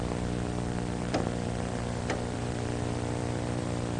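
Steady electrical mains hum with background hiss, broken by two faint clicks, about a second in and again a second later.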